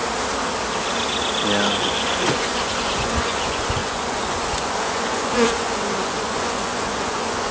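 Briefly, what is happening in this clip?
Honeybee colony humming steadily from an open hive during an inspection, with a few light wooden knocks as frames are lifted out.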